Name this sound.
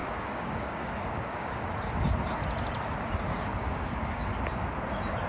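outdoor ambience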